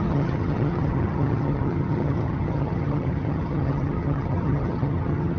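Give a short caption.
Steady low rumble of a car driving on an open highway, heard from inside the cabin: tyre and engine noise at a constant cruising speed.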